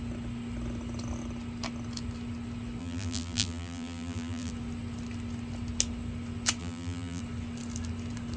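A handful of sharp, scattered clicks from plastic plant packaging being handled and cut with a knife, over a steady low hum.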